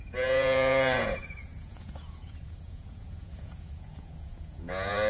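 Cattle mooing twice: two calls of about a second each, the first about half a second in and the louder, the second near the end.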